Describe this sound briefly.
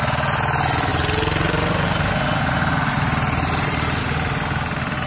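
Small single-cylinder engines of two-wheel tractors (motokultivators) pulling trailers, chugging as they drive past one after another; the sound swells and fades several times as each one nears and passes.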